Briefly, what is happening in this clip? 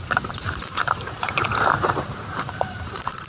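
Young macaques handling dry grass, twigs and a thin plastic cup close to the microphone.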